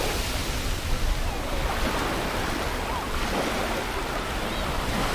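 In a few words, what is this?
ocean waves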